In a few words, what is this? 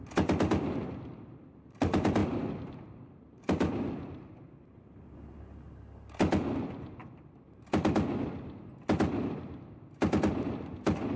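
heavy machine gun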